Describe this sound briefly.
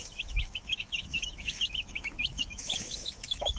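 Domestic chicken chicks peeping continuously in a dense chorus of short high chirps, with scattered sharp taps.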